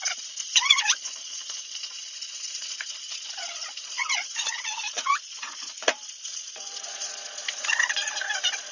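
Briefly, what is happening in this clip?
Breaded chicken strips sizzling in hot oil in a frying pan, with many short, high, squeaky chirps over the sizzle.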